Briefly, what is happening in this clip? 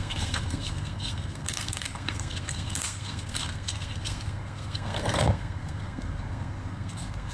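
Cooked crab in thick sauce being torn and cracked apart by hands in plastic gloves: irregular sharp cracks of shell and tearing.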